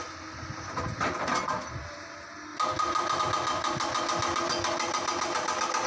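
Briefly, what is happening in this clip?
Tracked excavator working, its engine running under load with a fast, even pounding rhythm.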